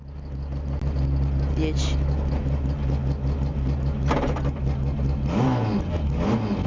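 Renault Clio S1600 rally car's four-cylinder engine heard from inside the cabin, idling steadily, then revved up and down repeatedly from about five and a half seconds in while the car waits at the stage start.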